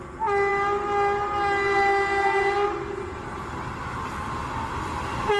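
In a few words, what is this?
train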